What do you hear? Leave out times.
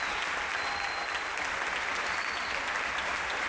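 A concert-hall audience and orchestra applauding steadily at length, with voices calling out over the clapping.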